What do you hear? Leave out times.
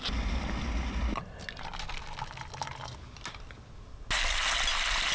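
Camp cooking sounds in short cuts.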